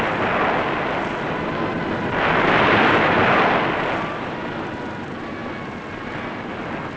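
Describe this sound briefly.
Sea waves surging, a rushing wash that swells and falls back in three big surges.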